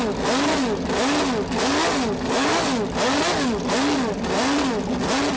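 An engine revving up and down over and over in a steady rhythm, about twice a second.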